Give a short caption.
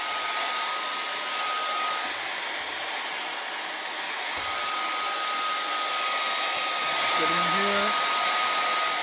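Handheld hair dryer blowing steadily.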